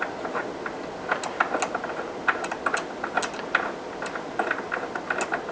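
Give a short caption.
Dillon taper crimp die being turned by hand down the threads of a Dillon RL550C press toolhead, giving a run of light metallic clicks and ticks.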